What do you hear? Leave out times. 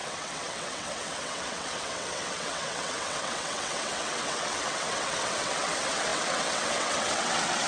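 Small waterfall spilling down a rock face onto stone.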